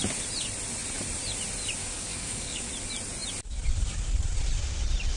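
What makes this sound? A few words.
chickens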